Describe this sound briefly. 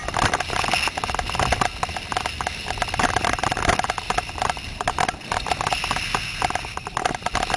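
Wind buffeting the microphone and snowblades scraping over snow during a downhill run.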